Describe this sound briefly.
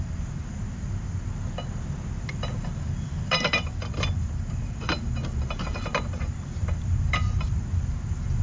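Small metallic clicks and clinks as new brake pads and their clip are worked by hand into a motorcycle's rear brake caliper.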